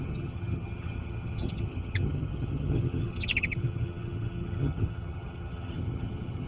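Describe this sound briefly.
Hummingbird hovering at a hand-held nectar feeder.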